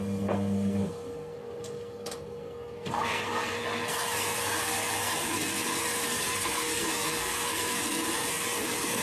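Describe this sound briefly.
Logik L612WM13 front-loading washing machine between stages of a cycle.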